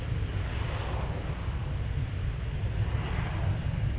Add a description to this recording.
The sounds of the dog park next to Minneapolis/Paul International Airport. This is a great spot to watch planes when aircraft are landing on runway 12R. In this recording aircraft can be heard landing and taking off on Runway 12R and 12L and taking off on Runway 17. Some people and dogs can also be heard going by on the path.